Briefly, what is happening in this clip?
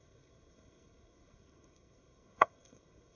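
Kitchen knife chopping through peeled ripe plantain onto a wooden board.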